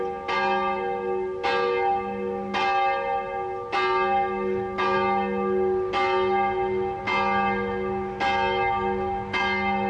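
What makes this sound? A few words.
church bell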